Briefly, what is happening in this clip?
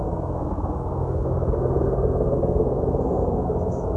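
Boeing AH-64 Apache attack helicopter flying at a distance.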